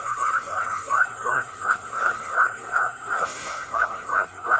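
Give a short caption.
Frogs calling in a chorus.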